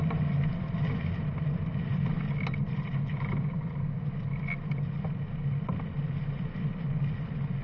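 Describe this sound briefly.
Steady low rumble of air rushing past a glider-mounted action camera as a hang glider flies, with an occasional faint tick.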